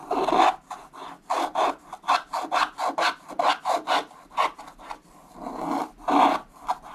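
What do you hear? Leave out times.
Wooden stylus scratching the black coating off a scratch-art page in rapid, continuous back-and-forth strokes.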